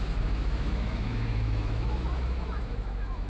South Station Road, Shanghai - on the road
Traffic Sound, Line through a variety of shops, Binaural recording, Zoom H6+ Soundman OKM II